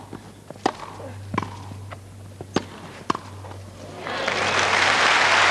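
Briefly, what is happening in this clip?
Tennis ball struck by rackets on a grass court.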